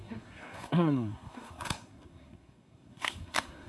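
Sharp clicks from spring airsoft pistols being handled: one click just before two seconds in, and a quick pair of clicks about three and a half seconds in. A short falling vocal sound about a second in is the loudest moment.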